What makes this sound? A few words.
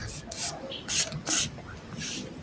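crayon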